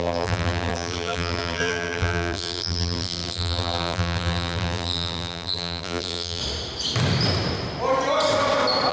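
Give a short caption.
A basketball being dribbled on a hardwood court, bouncing repeatedly, in a large echoing sports hall, with voices over it.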